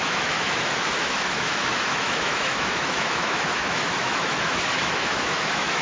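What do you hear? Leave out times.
Severe hailstorm: hailstones and heavy rain pelting paved ground, with runoff pouring off an awning, a loud, steady downpour that does not let up.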